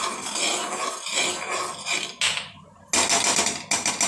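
Metal ladle stirring boiling milk in an aluminium pot, scraping against the metal. About two and a half seconds in comes a quick run of sharp clacks lasting about a second.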